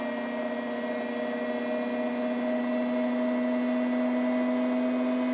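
Washing machine on a high-speed spin with its drum driven by belt and pulley, the drum at about 900 to 1000 RPM and still speeding up toward its 1200 RPM maximum. It is a steady motor whine made of several held tones, all rising slightly in pitch.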